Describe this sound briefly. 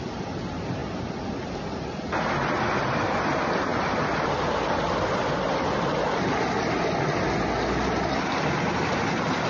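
Fast-flowing river rushing over rocks in white-water rapids.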